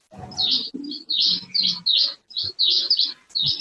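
A bird chirping: a quick run of short, high notes, about three a second.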